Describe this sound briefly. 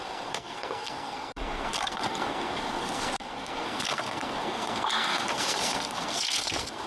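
A large knife chopping green wooden sticks on a wooden stump.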